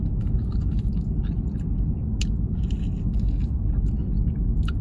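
A person chewing a bite of smoked pork rib that comes cleanly off the bone, with scattered faint wet mouth clicks over a steady low hum.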